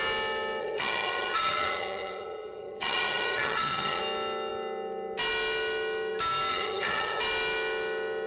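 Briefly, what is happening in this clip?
Church bells in an open steel bell frame ringing a call to prayer.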